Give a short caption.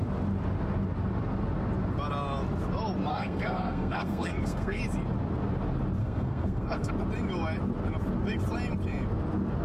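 Steady engine drone and road noise inside a car cruising at highway speed. The engine note shifts to a new steady pitch a few times.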